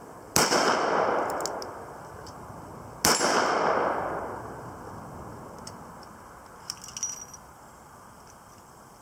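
Two .44 Magnum revolver shots about two and a half seconds apart, each with a long echoing tail. Later, a few light metallic clicks and clanks as the revolver is set down on a metal table and handled.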